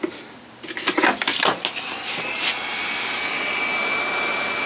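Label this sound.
hot air gun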